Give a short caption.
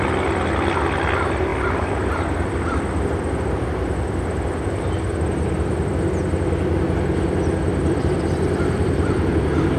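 Diesel freight train led by an EMD SD40-2 approaching, its locomotive engines running steadily and growing gradually louder as it nears.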